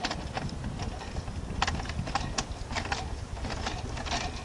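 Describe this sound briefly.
Scattered light metallic clicks and knocks of 4L60E transmission parts being handled and shifted on the shaft.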